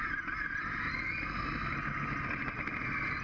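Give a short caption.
A small robot's electric drive motors and gears running as it drives across a concrete floor, a whine whose pitch rises and falls with its speed and turns.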